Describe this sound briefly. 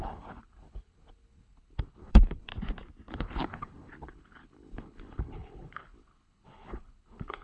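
A ball knocking, scraping and rubbing against the microphone on a tiled floor, in irregular clusters of sharp clicks and crunchy scrapes with short gaps between them.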